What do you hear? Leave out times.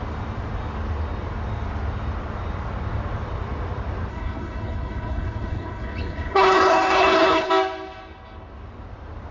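Pacific National diesel-electric locomotive PN001 working hard under full power as it hauls a heavy container train up a grade. Its engine drone is steady and grows louder as it approaches.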